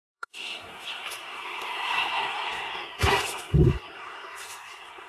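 A siren wailing, one long tone with many overtones that slowly falls and then rises in pitch. A click comes at the very start, and two heavy thumps fall a little past halfway, the second the loudest.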